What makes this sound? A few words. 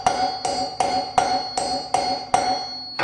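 hammer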